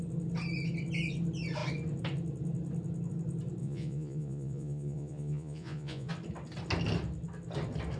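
A steady low hum from a small motor, with scattered clicks and scrapes over it, bunched about half a second in and again in the last few seconds.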